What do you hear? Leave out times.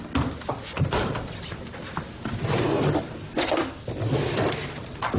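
Kitchen handling sounds: a series of sharp knocks and clatters as a refrigerator is closed and a plastic food container is taken out and handled, with some rustling in between.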